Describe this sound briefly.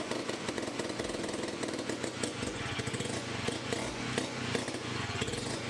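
1975 KC27 294cc rotary motorcycle engine running on a stand.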